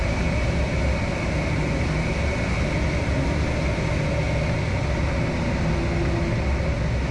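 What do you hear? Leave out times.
Steady, deep rush of airflow over a glider's canopy and airframe, heard from inside the cockpit on final approach at about 140 km/h.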